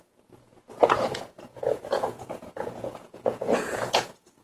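A click, then irregular faint scraping and rubbing for about three seconds as a screw-on Wi-Fi antenna is turned onto its threaded connector on a mini PC and the unit is handled.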